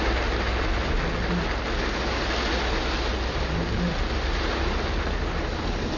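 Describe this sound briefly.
Heavy rain and wet-road tyre noise heard from inside a moving car: a steady wash of noise over a constant low rumble.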